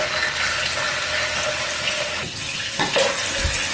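Bathroom mixer tap running a thin stream into a ceramic washbasin, a steady rush of water, with a single knock about three seconds in.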